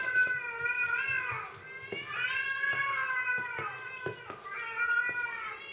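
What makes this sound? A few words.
cat meow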